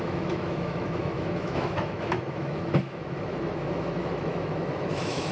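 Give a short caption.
SEPTA Broad Street Line subway car heard from inside as it pulls out of a station and gathers speed into the tunnel.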